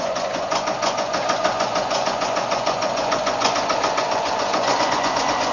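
Domestic sewing machine running steadily through quilt layers, sewing a straight line of quilting with a fast, even clatter of needle strokes.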